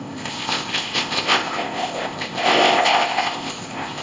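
Plastic snack bag crinkling and rustling as it is handled and shaken out over a blender jar, with a few light clicks. The loudest rustle comes a little under three seconds in.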